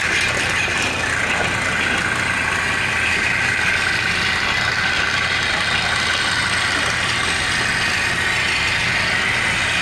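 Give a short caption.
Battery-powered TrackMaster toy engine's small geared motor whining steadily as it runs along plastic track, with a rattle of gears and wheels.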